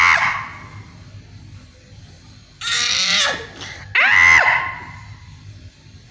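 A baby's loud, high-pitched squeals: one right at the start and one about four seconds in that falls in pitch. A fainter, breathier squeal about two and a half seconds in comes just before the second, which echoes it.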